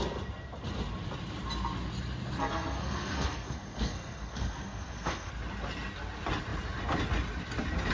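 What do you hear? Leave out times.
Los Angeles Railway electric streetcar No. 1201 rolling past at low speed: a steady rumble of wheels on rail with scattered clicks.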